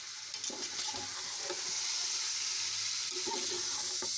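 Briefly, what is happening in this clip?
Sliced tomatoes sizzling in hot oil with browned onions and beef, while a metal spatula stirs and scrapes against the metal pot.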